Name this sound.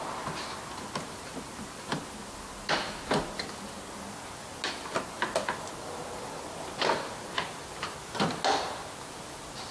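plastic parts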